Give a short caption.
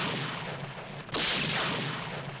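Three loud gunshots.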